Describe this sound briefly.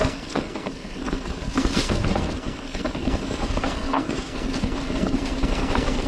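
Orbea Occam full-suspension mountain bike descending a dirt trail: tyres rolling over dirt and roots, with chain and frame rattling and a steady hum.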